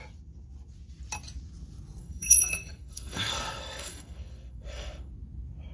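Metal hand tools clinking: a small click, then one sharp metal clink with a short high ring about two seconds in, followed by a breathy exhale about a second long.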